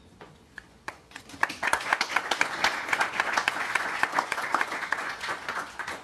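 Audience applauding at the end of a talk. There is a sharp click at the very start, then clapping that begins about a second in, builds quickly, holds and dies away near the end.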